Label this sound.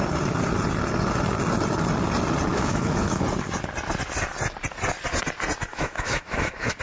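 firework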